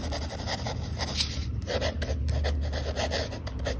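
Ballpoint pen writing on paper: a run of short scratching strokes as words are written out by hand, over a steady low hum.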